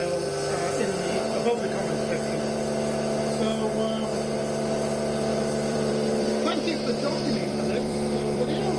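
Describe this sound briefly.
A man talking over a steady hum that shifts in pitch a few times.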